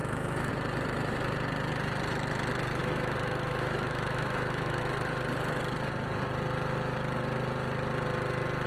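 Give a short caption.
Riding garden tractor's engine running steadily while the tractor pushes a 48-inch snow blade through snow, a constant unbroken drone.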